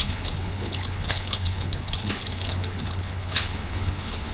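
Screwdriver working the screws of a laptop's copper heat-pipe heatsink: scattered sharp small clicks and taps, a handful over a few seconds, the sharpest right at the start. A steady low hum runs under them.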